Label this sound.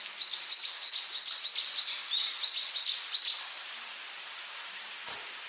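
bird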